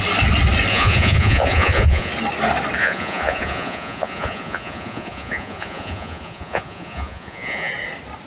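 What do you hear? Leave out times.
Gear-driven ceiling fan running, a 3D-printed replica of the Panama gear-driven fan: a steady whir from its plastic gear drive, with scattered clicks where the gear teeth collide.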